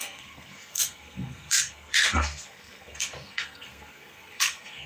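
Pliers clicking and snipping on an electrical cable as the wire and its insulation are cut: about seven sharp, irregularly spaced clicks.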